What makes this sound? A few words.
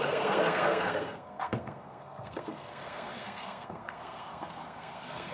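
rubbing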